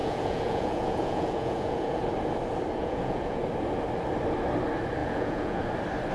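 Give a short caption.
Running noise of an Itochu-Kinki Sharyo-Kawasaki SP1900 EMU (IGBT-VVVF) motor car travelling at speed: a steady, loud rumble of wheels on rail with a faint steady hum, heard from inside the car.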